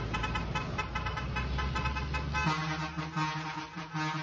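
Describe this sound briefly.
A truck's multi-trumpet air horns sounding: a rapid series of short high toots over a low engine rumble.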